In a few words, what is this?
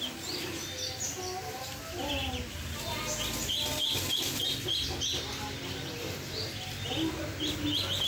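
duckling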